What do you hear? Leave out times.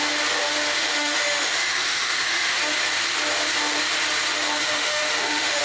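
Small handheld rotary tool running as it cuts a landing-gear hole through a composite model-aircraft fuselage.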